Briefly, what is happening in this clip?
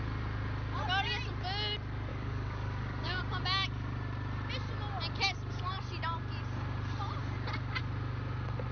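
Indistinct voices talking over a steady low hum, with scattered knocks and taps.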